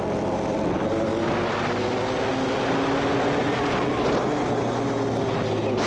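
Honda four-wheeler (ATV) engine running steadily under way, with wind rushing over the microphone near the end.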